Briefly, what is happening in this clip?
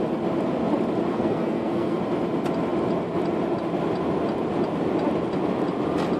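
Steady engine and tyre noise heard from inside the cabin of a vehicle driving along a highway.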